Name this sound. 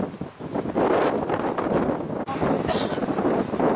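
wind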